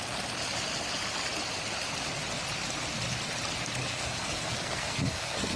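River water rushing steadily over a flat rock ledge, with whitewater churning along the ledge's edge. A couple of low bumps come near the end.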